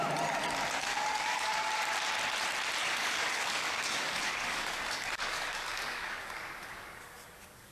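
Audience applauding in an ice rink. The applause is loudest at first, then dies away gradually over several seconds.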